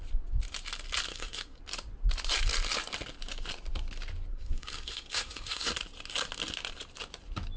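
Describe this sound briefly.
Baseball card packs being torn open by hand, their wrappers crinkling in irregular spells with short pauses, with a few low thumps.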